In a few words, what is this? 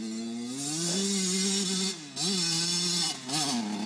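dirt bike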